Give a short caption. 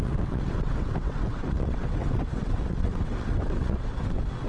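Steady, loud wind rush on the microphone of a motorcycle riding at speed, with a low steady drone of engine and road beneath it.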